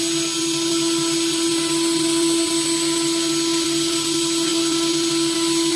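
CNC engraving and milling machine's spindle running steadily as a small cutter mills a relief figure into a metal block: an even whine over a high hiss.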